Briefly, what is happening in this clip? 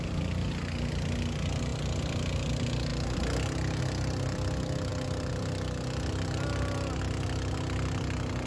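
Small engine of a passenger boat running at a steady speed, a constant low hum.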